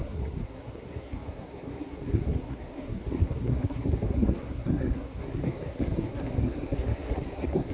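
Wind buffeting the microphone in uneven gusts, a low rumble that swells about two and a half seconds in and again near the end.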